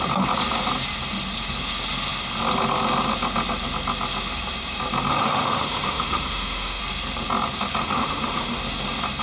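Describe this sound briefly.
Wake water churning and hissing behind a sport-fishing boat's stern as it runs under power, over a steady engine drone.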